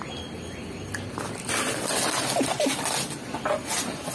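Rustling and crinkling of an opened foil snack bag being handled, in a run of irregular crackles through the middle, with two brief squeaks among them.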